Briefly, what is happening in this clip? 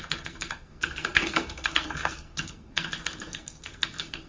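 Typing on a computer keyboard.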